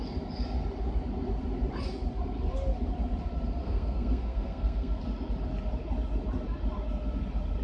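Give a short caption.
Washington Metro 7000-series railcar in motion, heard from inside the car: a steady loud rumble of wheels and running gear on the track, with faint whining tones, one slowly falling in pitch.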